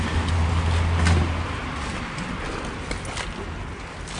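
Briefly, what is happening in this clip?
Footsteps and scrambling on a steep slope through dry leaf litter and brush, with scattered crunches and rustles.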